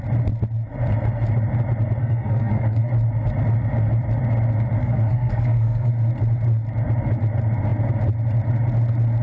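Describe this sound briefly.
Loud, steady rumble of a bicycle rolling over wet pavement, picked up through a handlebar-mounted GoPro Hero 2 as road vibration and wind noise.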